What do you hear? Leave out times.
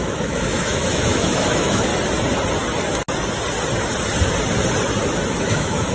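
Small waves breaking and washing up a sandy beach.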